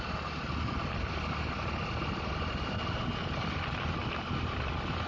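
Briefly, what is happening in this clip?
Vehicle engine running steadily under an even rush of noise, with no clear change in speed.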